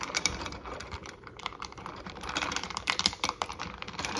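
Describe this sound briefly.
A plastic ladle stirring a drink in a glass pitcher.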